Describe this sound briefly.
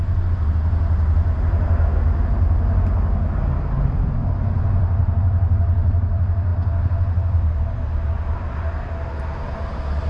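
Car creeping forward at low speed.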